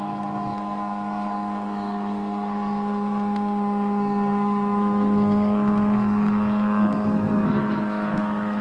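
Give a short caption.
Engine of a radio-controlled model tow plane droning at one steady pitch as it tows a model glider aloft.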